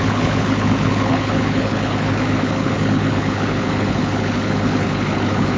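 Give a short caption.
Engine of a small cab-over truck idling steadily, with no revving.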